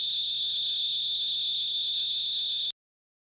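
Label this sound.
tone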